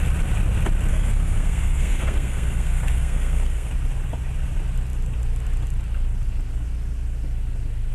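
Low rumble of a Land Rover Freelander 1 TD4's engine and tyres, heard inside the cabin as it drives slowly over a rough green lane. The rumble eases slightly about three and a half seconds in, then cuts off suddenly with a click near the end.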